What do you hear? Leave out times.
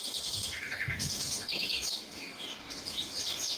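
Common nightingale singing: a string of varied phrases of rapid trills, fast repeated notes and clear whistles, separated by short pauses.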